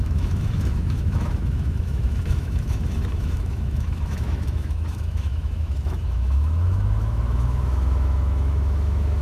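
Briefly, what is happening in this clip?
Cessna 182D's six-cylinder Continental O-470 engine and propeller heard from inside the cockpit while rolling on a grass strip after landing.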